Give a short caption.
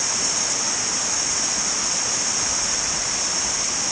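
Rushing white water of a swollen mountain river pouring over rock cascades into pools, a steady roar of noise.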